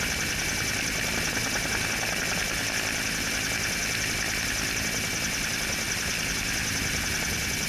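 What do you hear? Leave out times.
Helicopter in flight, heard from the open cabin doorway: the rotor and engine run steadily and loudly, with a steady high whine over the noise.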